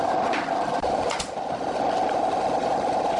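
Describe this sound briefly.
Pneumatic nail gun firing sharp shots into plywood cabinet panels: a few single shots.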